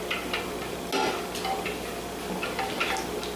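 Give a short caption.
Wooden spoon knocking and scraping inside a tipped plastic food processor bowl while salsa verde is scraped out.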